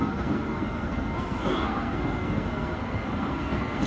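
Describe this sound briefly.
Pendolino electric train approaching a station at a distance, a low steady rumble.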